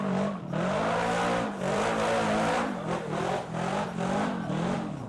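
Side-by-side UTV engine revving hard under full throttle on a steep hill climb, its pitch rising and falling over and over as the throttle is worked. It drops away near the end.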